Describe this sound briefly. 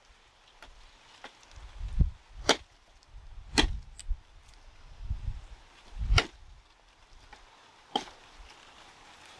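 Machete chopping into sugarcane stalks at their base: about seven sharp, irregularly spaced strikes, some with a dull low thud.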